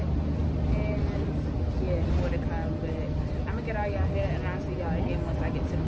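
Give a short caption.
A woman talking over the steady low drone of a car's engine and road noise inside the cabin.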